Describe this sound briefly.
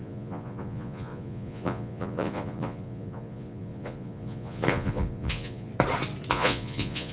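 Clear plastic shrink wrap crinkling and tearing as it is peeled off a cardboard box of trading cards, with scattered taps and clicks from the box being handled.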